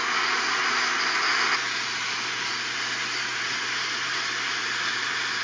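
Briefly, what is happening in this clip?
Angle grinder running against the edge of a steel sword blade: a steady hissing whine, broken into several short clips that change abruptly.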